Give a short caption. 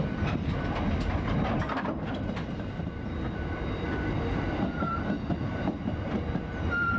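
Ore hopper wagons of a freight train rolling past close by: a steady rumble of steel wheels on rail with continual clickety-clack from the bogies passing over rail joints.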